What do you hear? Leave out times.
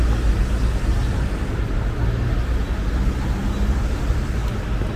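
City street traffic with a bus engine running close by.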